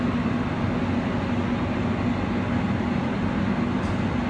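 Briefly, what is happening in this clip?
Bullard Cutmaster vertical turret lathe running under power: a steady hum from its motor and gearing.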